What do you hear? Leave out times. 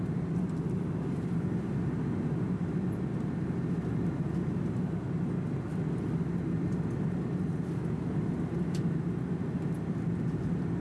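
Steady cabin noise of an Airbus A340-300 in cruise, heard from inside the economy cabin: an even, low rumble of airflow and the four engines that does not change.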